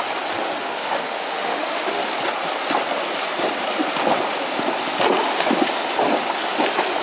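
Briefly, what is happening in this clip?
Shallow mountain stream rushing and gurgling over rocks, with irregular splashes and knocks as horses wade across it.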